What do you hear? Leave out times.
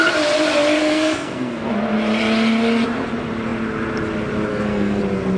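A drift car's engine revving up and down hard through slides.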